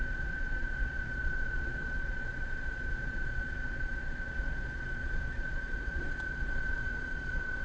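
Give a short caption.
Offshore platform crane machinery running steadily: a low hum under a constant high-pitched whine, unchanging throughout.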